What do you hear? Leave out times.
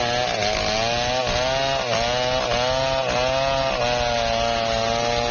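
Stihl chainsaw cutting lengthwise along a teak log, its engine running at high revs under load, the pitch wavering as the chain bites.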